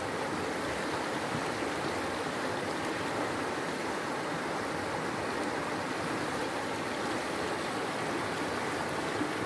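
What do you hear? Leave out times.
Rushing water of whitewater river rapids: a steady, even rush with no change in loudness.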